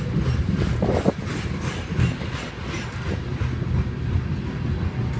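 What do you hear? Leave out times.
Norfolk Southern freight train of covered hopper cars rolling past, a steady rumble of steel wheels on rail with clickety-clack.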